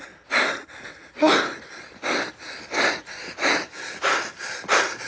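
A person panting hard while running, heavy rapid breaths in and out, about one every two-thirds of a second.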